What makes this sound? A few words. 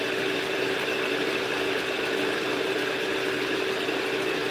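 machine hum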